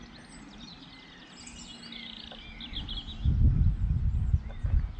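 Birds singing outdoors, with quick chirps and a short trill. From about three seconds in, wind buffets the microphone in low, irregular rumbling gusts that drown out the rest.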